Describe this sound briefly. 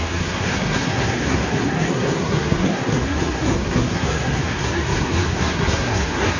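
Freight cars of a slow-moving mixed freight train rolling past close by: a steady rumble of wheels on rail with a continuous clickety-clack over the rail joints.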